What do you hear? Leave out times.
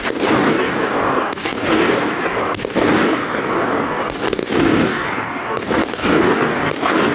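A 20-shot, 30 mm consumer firework cake (Weco 'Magnolia') firing its full sequence.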